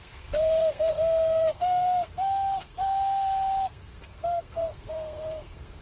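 A person whistling a slow tune: six clear notes stepping upward, the last one held about a second, then three quieter, lower notes that trail off.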